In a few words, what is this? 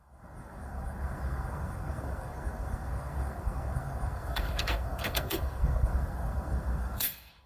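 air rifle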